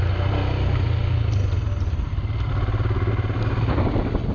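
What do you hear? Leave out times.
Royal Enfield Himalayan's single-cylinder engine running steadily at low revs.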